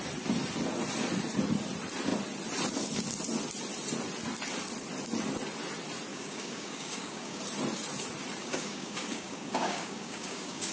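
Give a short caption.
Oil sizzling under stuffed parathas shallow-frying on a non-stick tawa.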